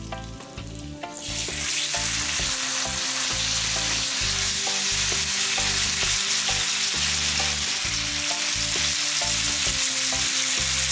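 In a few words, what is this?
frying food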